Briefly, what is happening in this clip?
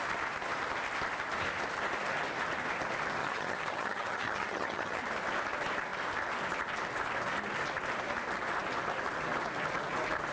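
A roomful of people applauding: dense, steady clapping that breaks out suddenly and keeps going without a break.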